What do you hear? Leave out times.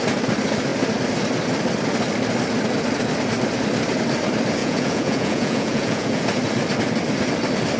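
A rail vehicle rolling steadily along the track: a continuous, even running noise that does not speed up, slow down or stop.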